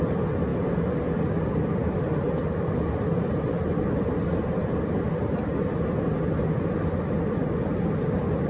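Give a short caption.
Steady cabin noise inside an Airbus A320-212 early in its descent: an even, loud roar of airflow and the CFM56 engines, with a steady low hum running under it.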